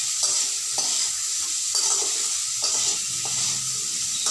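Potato and ridge gourd pieces sizzling in hot oil in a metal kadai while a plastic spatula stirs them, with a scrape of the spatula against the pan roughly every second over the steady hiss of the frying.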